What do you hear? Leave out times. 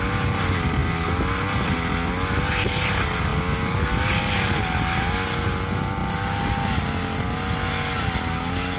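Backpack brush cutter's small petrol engine running at high speed while its blade cuts grass.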